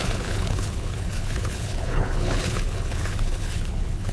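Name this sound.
gym chalk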